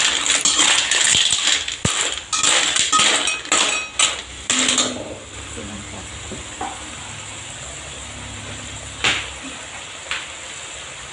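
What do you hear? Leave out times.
Metal spatula stirring clams in their shells around a metal wok.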